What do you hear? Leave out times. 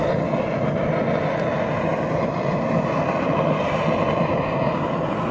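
Handheld torch flame burning steadily as it is passed over a wet acrylic pour to bring up cells.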